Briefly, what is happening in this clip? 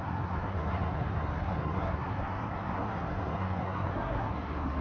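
Steady, low rumble of road traffic.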